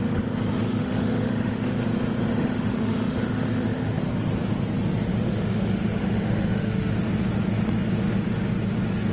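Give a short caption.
A boat's engine running steadily, a constant low drone with a few held tones and no change in speed.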